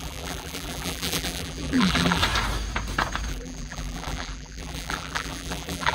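Plastic bags rustling and dry puffed corn sticks crackling as they are scooped by hand from a large sack into a small plastic bag, in irregular bursts, loudest about two seconds in.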